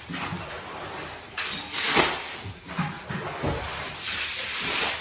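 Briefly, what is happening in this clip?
Water thrown from a bucket splashing onto a soaked carpet and the tiled floor around it, several splashes in turn as the rug is rinsed.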